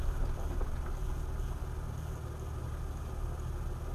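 Steady low rumble of a vehicle's engine and drivetrain, heard from inside the cab while driving slowly along a dirt trail. It eases slightly in loudness partway through.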